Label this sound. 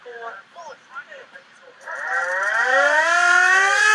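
siren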